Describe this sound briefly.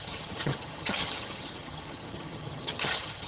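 Sharp cracks and snaps of a long wooden pole striking the branches of a fruit tree to knock fruit down, about eight in all, coming irregularly.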